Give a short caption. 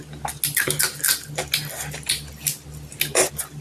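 Close-up eating sounds of a man eating chicken biryani by hand: chewing and wet mouth smacks, heard as many quick small clicks, denser in stretches. A faint steady low hum runs underneath.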